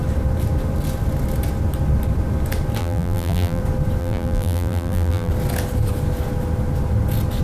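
Scissors snipping through a sheet of paper in short, irregular cuts, faint and spread through the whole stretch, as a paper shape is cut out along its lines.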